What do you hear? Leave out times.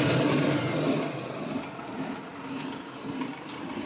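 Electric motor of a distemper-mixing machine running, spinning a vertical stirrer shaft in an empty stainless-steel drum with a steady mechanical hum and whirr.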